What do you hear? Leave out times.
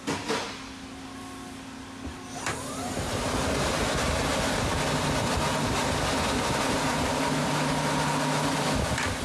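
Takisawa TT2100G CNC lathe running, its spindle humming steadily.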